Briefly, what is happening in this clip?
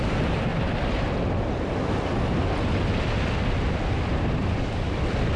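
Ocean surf washing onto the beach with wind buffeting the microphone, a steady rush with no distinct events.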